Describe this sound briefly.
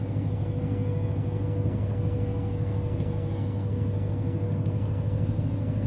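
A New Flyer D60LF articulated diesel bus heard from inside its cabin as it drives.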